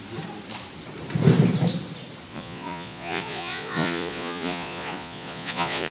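Voices in the background, some of them children's, with a louder low burst about one and a half seconds in.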